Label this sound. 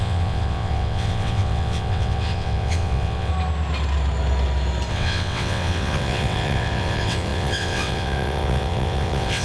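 diesel locomotive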